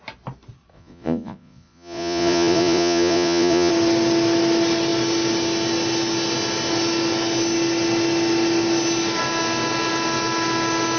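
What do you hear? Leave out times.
A few light knocks of wood being handled.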